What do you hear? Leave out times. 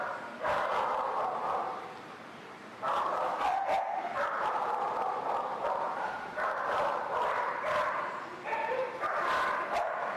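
Dogs vocalizing loudly while they wrestle in play.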